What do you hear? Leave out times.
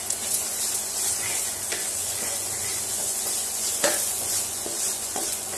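Eggs sizzling in oil in a nonstick frying pan as a wooden spatula scrambles them, with scattered clicks and scrapes of the spatula against the pan. A steady low hum runs underneath.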